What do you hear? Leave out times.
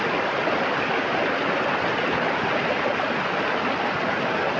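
Steady rushing of a flowing river, an even water noise that does not change.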